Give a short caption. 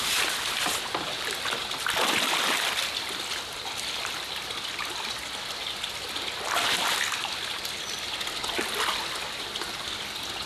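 Shallow pond water splashing and sloshing as a koi is netted and worked into a fish bag.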